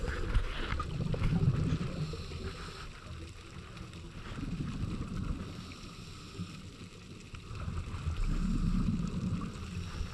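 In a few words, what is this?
scuba bubbles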